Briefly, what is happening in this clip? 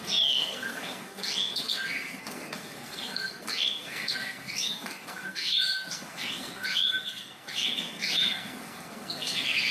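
A flock of small aviary finches chirping, many short overlapping calls in a busy continuous chatter.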